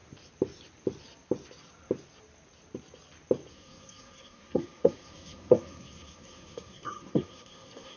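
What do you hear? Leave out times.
Felt-tip marker writing on a whiteboard: irregular short taps and strokes of the tip against the board as letters are written.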